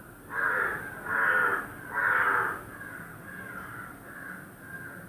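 A crow cawing: three loud caws in the first three seconds, then a run of fainter, shorter caws.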